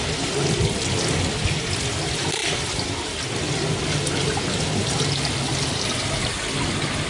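Water trickling and splashing steadily in a garden pond fountain, with one sharp click about two and a half seconds in.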